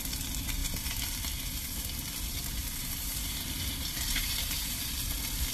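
Pejerrey fillets frying in olive oil and garlic in a small pan: a steady, high sizzle.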